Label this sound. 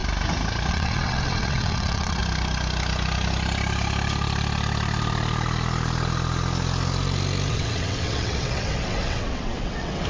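tractor engine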